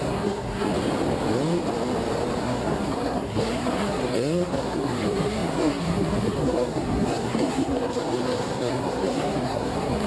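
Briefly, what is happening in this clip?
1998 Kawasaki KX250 single-cylinder two-stroke engine at race pace, revving up and dropping back again and again as the rider works the throttle and gears.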